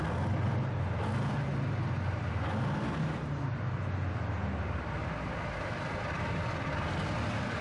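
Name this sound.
tank engine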